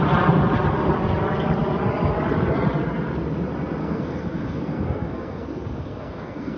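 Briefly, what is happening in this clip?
Vintage British motorcycle engine on a cold test ride, its note fading steadily as the bike rides away into the distance.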